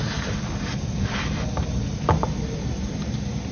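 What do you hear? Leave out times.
Metal spoon scooping through cold, chunky powdered starch in a glass bowl: a few short scrapes and crunching clicks.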